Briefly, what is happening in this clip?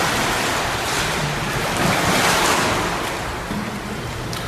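A swimmer's front-crawl arm strokes and kicks splashing in an indoor pool: a steady wash of water noise with occasional sharper splashes.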